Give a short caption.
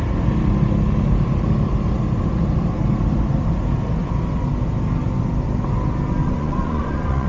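Rusi Gala 125 scooter's 125 cc engine running while ridden, with a steady low drone and wind rumble on the camera's microphone that gradually eases off. Its six loose side bearings have just been replaced, and the owner says the scooter now runs quietly.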